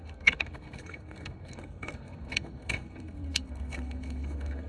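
Scattered light clicks and taps of plastic dashboard trim and wiring connectors being handled during a car stereo install, over a steady low hum.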